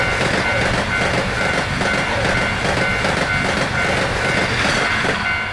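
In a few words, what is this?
railroad crossing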